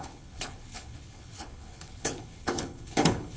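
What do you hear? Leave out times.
Sharp metal clicks, taps and scrapes as a graphics card's steel mounting bracket and its screw are fitted into a PC case's expansion slot and screwed down, irregular throughout.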